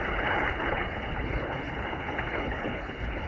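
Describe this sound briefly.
Shallow river water splashing and churning as someone wades and thrusts a bamboo kotch fishing spear through it: a steady rushing noise that slowly fades.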